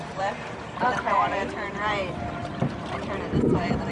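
Indistinct voices, with a short low gust of wind buffeting the microphone near the end.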